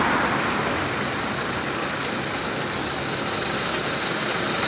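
Road traffic noise: a vehicle going past close by, loudest at the start and settling into a steady rush, cut off suddenly near the end.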